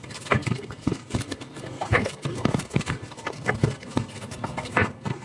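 Basketball bouncing on a hard outdoor court: an irregular run of thuds, mixed with players' footsteps.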